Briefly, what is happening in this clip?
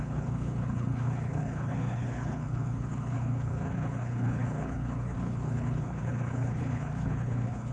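Steady, unchanging machine hum from an SST 2200 Turbo vacuum furnace holding its chamber under high vacuum while it cools, its vacuum pumping running continuously.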